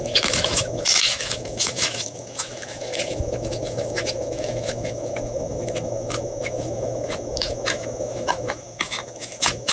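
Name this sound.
slime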